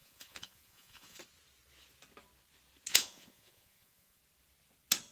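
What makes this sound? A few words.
breaker panel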